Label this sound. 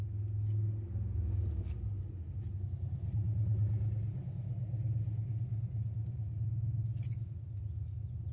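rumble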